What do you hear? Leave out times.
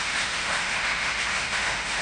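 Church congregation applauding: a few scattered claps first.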